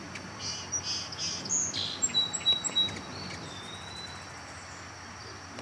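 Hummingbirds at a feeder giving a quick run of short, high chips and twitters over the first three seconds, with a thin high note held briefly near the middle. After that only a faint steady outdoor background remains.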